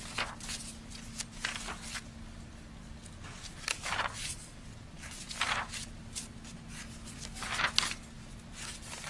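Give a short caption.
Sheets of paper rustling and being shuffled close to a microphone, in irregular short rustles, over a faint steady hum.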